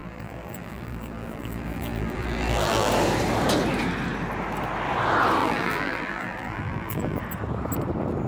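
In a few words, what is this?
car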